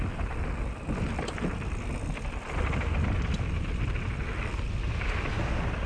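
Wind rushing over the camera microphone and mountain bike tyres rolling fast down a dirt and gravel trail, with scattered clicks and rattles from stones and the bike.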